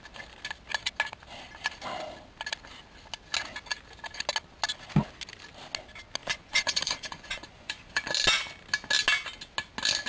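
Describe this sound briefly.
Hands handling lamp parts on a wooden workbench.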